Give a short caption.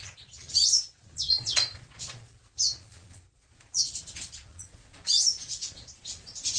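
Captive European goldfinches calling in an aviary.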